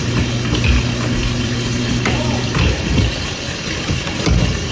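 Handling clicks and knocks as a cat stroller's front wheel is worked back onto the stroller, with one sharp, loud click about four and a half seconds in. A low steady hum stops a little before three seconds in.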